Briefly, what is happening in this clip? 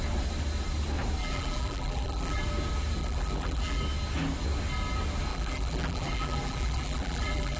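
Cab noise of Southern 4501, a 2-8-2 Mikado steam locomotive, under way: a loud, steady heavy rumble with rattling, and brief high squeals now and then.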